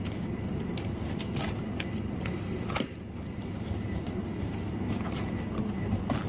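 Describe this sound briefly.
Cardboard shipping box handled and opened by hand: scattered rustles, taps and clicks of cardboard over a steady background hum.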